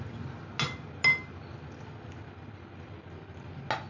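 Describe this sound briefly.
Metal spatula clinking and scraping against a wok and a ceramic bowl as cooked food is served out.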